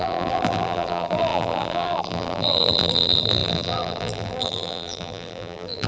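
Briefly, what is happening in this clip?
Basketball being bounced on a hardwood gym floor, with indistinct voices of players and onlookers calling out, echoing in a large hall.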